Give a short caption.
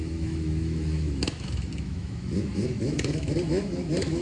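Sport motorcycle engine idling steadily while stopped in traffic.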